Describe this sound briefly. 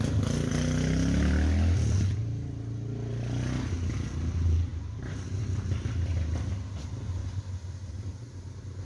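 Motorcycle engine running and accelerating.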